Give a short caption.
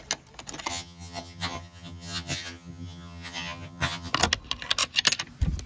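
A metal carabiner clinking and clicking against a door hasp as it is unhooked.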